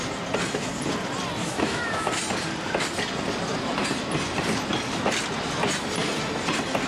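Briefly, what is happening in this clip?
Passenger coaches and a caboose rolling past on the track, their wheels clicking and clacking over the rail joints, with a few short squeals from the wheels.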